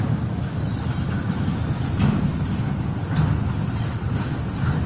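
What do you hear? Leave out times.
Freight train wagons rolling past on the rails: a steady rumble with irregular wheel clicks over the rail joints.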